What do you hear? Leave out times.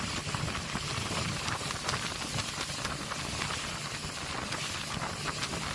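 Steady rush of wind on the microphone and water rushing past the hull of an open river boat under way, with the low drone of its outboard motor underneath.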